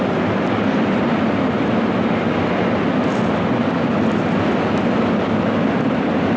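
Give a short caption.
Freight train of container wagons rolling over a stone viaduct.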